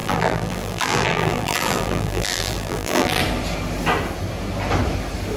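Thin hand-stretched baklava pastry sheets being handled and laid onto a tray on a steel counter: a few sudden flapping slaps with a short swishing decay, two of them loud, about a second and two and a half seconds in.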